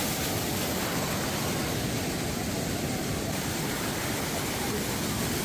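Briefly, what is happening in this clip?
Surf breaking and washing over the sand, with wind on the microphone and voices in the background.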